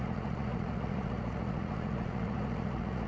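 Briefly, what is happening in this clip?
2001 Dodge Ram's 5.9-litre Cummins inline-six turbo diesel idling steadily at warm idle, just under 1000 rpm, with no sign of a miss.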